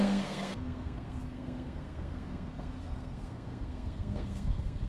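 A brief steady hum cuts off abruptly under a second in, then low wind rumble buffets the microphone of a Honda Super Cub 90 motorcycle under way.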